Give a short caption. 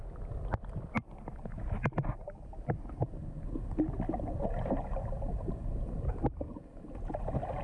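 Muffled underwater rushing and bubbling of water around a submerged GoPro, with a steady low rumble and many scattered knocks and clicks.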